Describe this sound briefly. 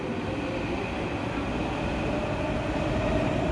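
Athens Metro Line 2 train heard from inside the car as it pulls away into the tunnel.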